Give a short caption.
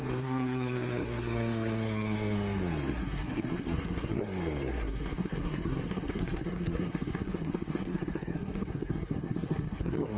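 Kawasaki ZX-10R inline-four through an SC Project aftermarket exhaust, revving up and dropping back again and again as the bike accelerates, shifts and slows, its note falling sharply at each shift.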